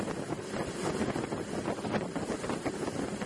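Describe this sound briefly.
Motorboat engine running steadily with the boat under way, a constant drone, with wind buffeting the microphone.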